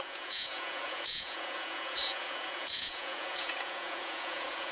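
R-Tech MIG welder stitching a patch into thin sheet-steel floor pan: six short bursts of arc noise, each a fraction of a second and spaced under a second apart, as tack welds are laid one after another. A faint steady hiss follows near the end.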